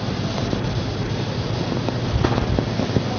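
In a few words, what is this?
launch pad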